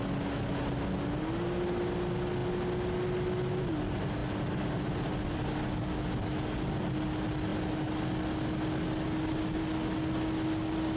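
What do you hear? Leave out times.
Cabin noise of a Porsche 911 GTS cruising at Autobahn speed: a steady drone from its flat-six engine over heavy tyre and wind rumble.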